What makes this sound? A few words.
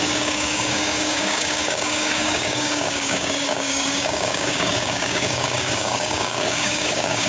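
electric mixer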